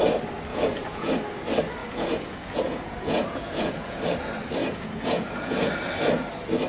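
Restored tailstock of a Joinville bench lathe with its handwheel being cranked by hand, the quill and feed screw giving a rhythmic rubbing scrape about twice a second.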